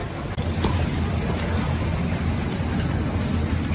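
Street ambience in a narrow city lane: a steady low rumble of traffic and passing vehicles.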